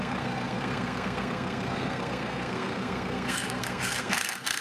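Tractor engine idling steadily. About three and a half seconds in, a cordless drill runs in short bursts, driving the clamp bolt on a hiller disc's mount, and the engine hum drops out near the end.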